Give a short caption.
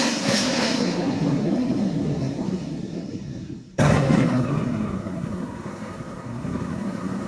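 Ford Mustang GT's 5.0-litre V8 through an Armytrix valvetronic cat-back exhaust with the valves open, revved up from idle and let fall back several times.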